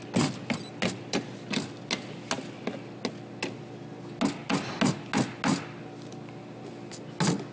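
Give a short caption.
Electric hand mixer running in a plastic bowl of stiffening ice cream.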